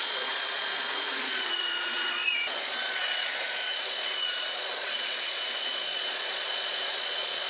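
Small electric air pump running steadily as it inflates a vinyl ring: a constant whir with a steady hum and a thin high whine over it.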